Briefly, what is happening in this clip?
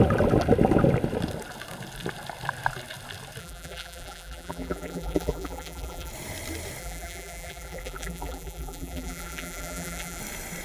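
Underwater sound of a scuba diver exhaling through the regulator.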